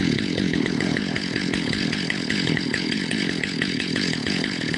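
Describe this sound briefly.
Chainsaw idling steadily on the ground with an even, rapid pulse.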